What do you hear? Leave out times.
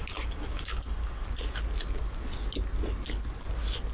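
Close-miked eating sounds: a person biting and chewing soft chocolate bread, a steady run of small wet mouth clicks and crackles.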